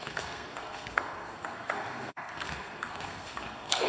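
Table tennis rally: the celluloid ball clicking sharply off the rackets and the table, about two hits a second.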